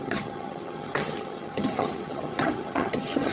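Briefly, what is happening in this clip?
Steel ladle scraping and knocking against a non-stick pan while stirring sugar into thick, stiffened rava kesari: a run of irregular scrapes and clinks.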